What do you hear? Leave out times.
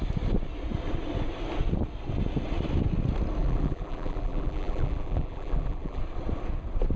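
Wind buffeting the microphone of a shirt-pocket camera on a moving electric bike. It makes a steady low rumble broken by frequent short thumps and rustles.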